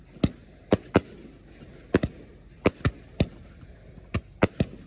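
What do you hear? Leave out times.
Aerial fireworks going off.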